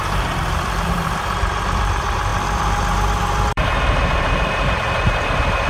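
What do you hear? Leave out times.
International 1066 tractor's turbocharged six-cylinder diesel running steadily as the tractor drives.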